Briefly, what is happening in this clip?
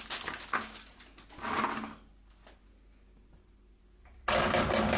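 Light, scattered handling clatter.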